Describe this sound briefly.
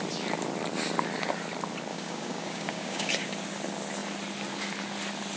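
Kittens purring steadily while nursing, with a few soft clicks scattered through.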